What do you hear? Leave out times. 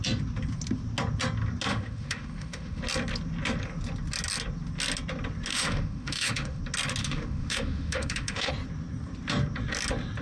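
Hand socket ratchet clicking in quick, irregular runs as a new bolt is run in and tightened.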